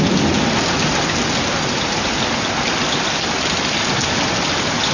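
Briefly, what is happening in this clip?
Thunderstorm: rain falling steadily, with two long rolls of thunder.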